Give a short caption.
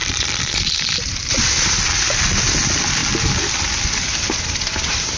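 Hot oil sizzling loudly in an aluminium pot as curry leaves are dropped in, starting suddenly.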